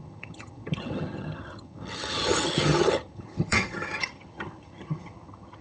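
A person eating instant noodles with a fork from a metal saucepan: quiet mouth and utensil noises, a louder noisy sound of about a second a little after one and a half seconds in, and a sharp clink of the fork against the pan near three and a half seconds in.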